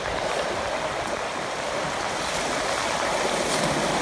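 Steady rushing of a rocky forest stream flowing.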